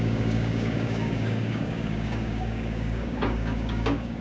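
Tracked excavator's diesel engine running steadily, heard from inside the cab as the machine works between the tipper truck and the dig. There are a couple of short knocks near the end.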